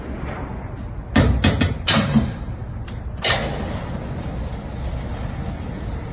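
Metal gate of a GEDA 1500 construction hoist platform being swung shut and latched: a quick run of loud metal clanks about one and a half seconds in, then one more clank about a second later. After that, a steady mechanical running sound as the hoist's motor drives the platform up the mast.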